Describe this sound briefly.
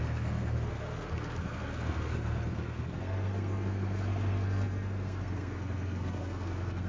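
Fishing charter boat's engine running steadily under a hiss of water and wind.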